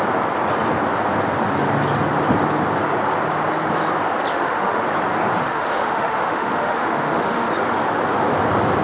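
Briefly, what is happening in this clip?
Airbus A380 jet engines on approach to land.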